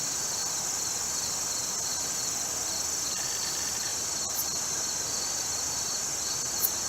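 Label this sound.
insects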